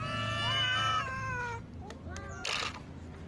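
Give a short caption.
Cat meowing pitifully for food at mealtime: a couple of long, drawn-out meows that rise and fall in pitch.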